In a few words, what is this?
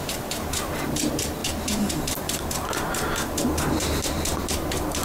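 fishing reel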